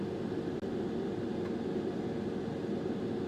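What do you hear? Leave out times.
Hot air rework station blowing steadily on the circuit board: a constant rushing air noise with a steady hum. The air is heating the 12VHPWR connector's pins so that leaded solder flows through the holes.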